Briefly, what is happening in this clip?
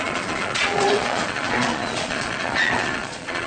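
1955 Chevrolet 6100 tow truck rolling down off a steel flatbed trailer: a busy run of clanks, knocks and rattles from the truck and the trailer deck.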